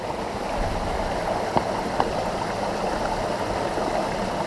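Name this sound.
stream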